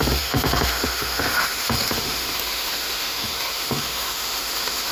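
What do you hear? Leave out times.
Pork chops frying in a pan, the glaze sizzling steadily, with a dozen or so sharp clicks of tongs against the pan as the chops are turned and lifted out.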